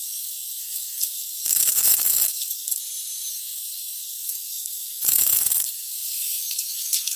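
MIG welder laying short tack welds on a patch in a rusted car speaker tray: two crackling, sizzling bursts of the arc, each under a second, a few seconds apart. A sharp click comes near the end.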